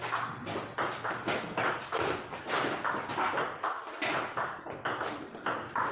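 Table tennis rally: the ball clicking in a quick, steady alternation off the bats and the table, about three hits a second.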